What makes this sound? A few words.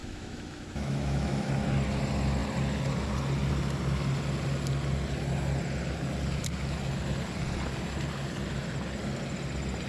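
engine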